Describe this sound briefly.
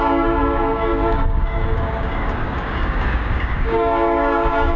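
Diesel locomotive's multi-chime air horn.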